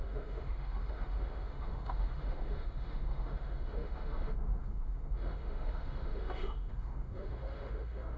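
Car driving slowly over a rough unpaved road, heard from inside the cabin: a steady, deep engine and tyre rumble.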